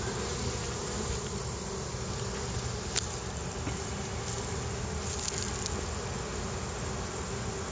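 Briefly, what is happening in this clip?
Steady buzzing of a honeybee swarm massed on the ground.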